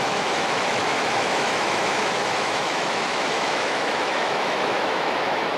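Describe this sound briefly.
An E2-series Shinkansen rushing through the station at speed.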